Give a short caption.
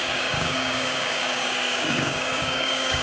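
Electric hand mixer running steadily, beating chocolate cake batter as sifted flour is added.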